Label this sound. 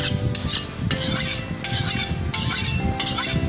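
knife sharpening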